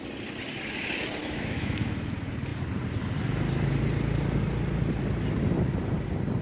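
Motorbike engine running during a ride through city traffic, with wind rumbling on the microphone. The sound grows louder about one and a half seconds in, with a steady low engine hum through the middle and a brief hiss about half a second in.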